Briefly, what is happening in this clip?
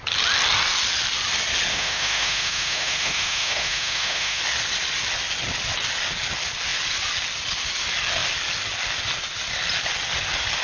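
Handheld power sander running steadily as its pad sands the textured white finish of a plywood subwoofer box, with a thin high whine over the hiss.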